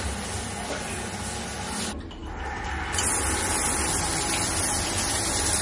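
Shower running: a steady hiss of spraying water that starts about two and a half seconds in, after a quieter rubbing noise.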